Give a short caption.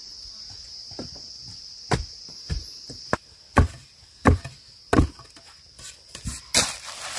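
Bamboo being chopped with a blade.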